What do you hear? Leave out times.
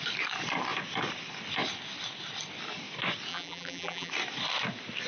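Whiteboard duster wiping across a whiteboard in a run of short, irregular rubbing strokes.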